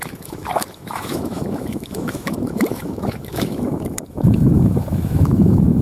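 Water splashing and lapping against an inflatable kayak's side as a small hooked perch is brought up to the surface. About three and a half seconds in it gives way to a loud, steady buffeting of wind on the microphone.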